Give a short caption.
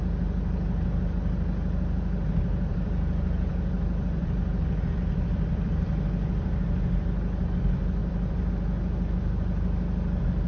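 Off-road 4x4's engine running steadily at low revs.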